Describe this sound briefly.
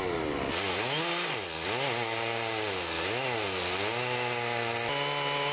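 Stihl two-stroke chainsaw cutting along the top of a large log, its engine pitch dropping as the chain bites and rising again, over and over.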